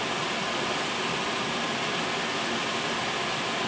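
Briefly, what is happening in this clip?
Bideli 2 kg drum coffee roaster running with its burner off: a loud, steady whir from its drum motor and fans as the freshly roasted beans cool in the cooling tray.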